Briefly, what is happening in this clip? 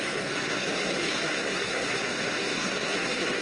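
A 24-volt electric lawnmower motor runs steadily, spinning its shaft while a flat file is held against the turning shaft end. The result is a continuous whir mixed with the scrape of the file, as the shaft end is turned down by hand, lathe-fashion.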